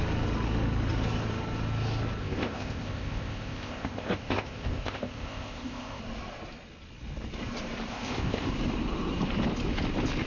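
Mountain bike riding down a dirt trail: a steady rushing noise with sharp knocks and rattles as it goes over bumps.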